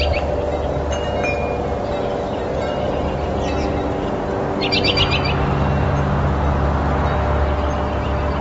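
Wind chimes ringing over a steady low rumble, while a songbird gives a short trilled call three times, about five seconds apart.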